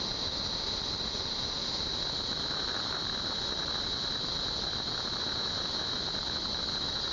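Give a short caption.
Turbine helicopter running on the ground with its main rotor turning: a steady high whine over a constant rushing noise, with no change in speed.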